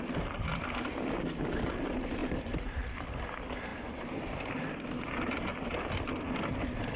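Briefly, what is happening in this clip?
Hardtail mountain bike riding fast down a dirt trail: tyres rolling with a steady rush, and constant clatter and knocks as the unsuspended frame goes over bumps.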